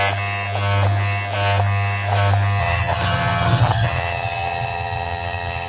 Hair Clippers / Hair-cut with Clippers. In hand and in use.